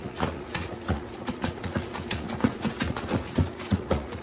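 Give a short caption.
Rubber-gloved hands squishing, rubbing and patting a thick, gritty wet paste of grout and cleaning powder in a plastic tub.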